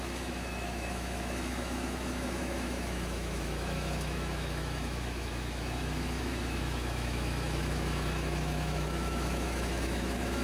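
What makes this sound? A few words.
mower engine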